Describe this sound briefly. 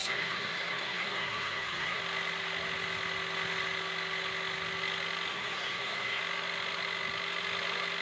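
Electric belt sander running with a steady motor whine while a wooden coat-hanger piece is pressed against the belt, the pitch wavering slightly as it takes the load. The sound changes abruptly several times.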